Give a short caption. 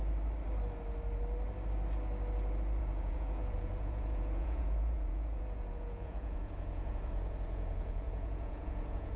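Mercedes-Benz MB Trac 800 tractor's six-cylinder diesel engine running steadily as it drives along, heard from inside the cab.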